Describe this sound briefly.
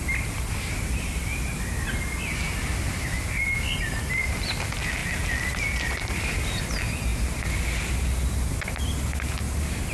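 Outdoor ambience.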